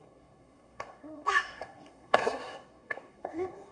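A spoon knocking against a frying pan, five or so scattered knocks and clatters, the loudest a little past halfway.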